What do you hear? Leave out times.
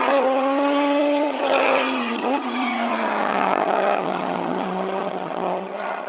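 Hillclimb race car engines under hard acceleration, revving up and falling in pitch with each gear change as the cars pass.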